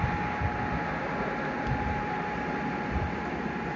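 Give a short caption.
Steady outdoor city noise of distant traffic and rooftop machinery, heard from high up.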